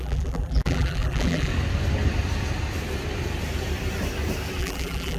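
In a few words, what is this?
motor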